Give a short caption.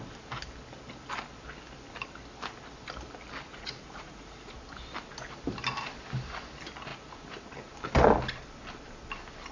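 Close-up eating sounds of two people eating noodles with chopsticks: soft chewing and small scattered clicks of chopsticks on ceramic bowls.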